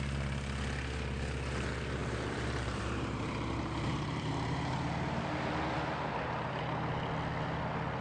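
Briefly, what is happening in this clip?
Stinson L-1's nine-cylinder Lycoming R-680 radial engine and propeller running steadily at full power as the aircraft takes off and flies past.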